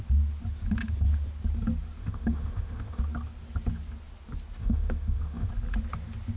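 Handling noise on a camera-mounted shotgun mic as the camera is picked up, swung around and set in place: irregular knocks and clicks over a low rumble.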